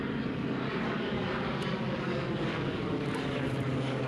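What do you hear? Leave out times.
Twin-engine turboprop airplane flying low overhead, its propellers and engines droning steadily and growing slightly louder as it passes.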